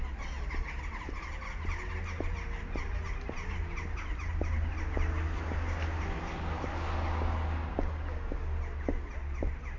trees around national library, NUK, ljubljana - at dusk
birds in tree crowns at the time of sun dispersing into electric lights, passers by, bicycles, buses, steps, instruments from behind windows, microphones wires ...
Ljubljana, Slovenia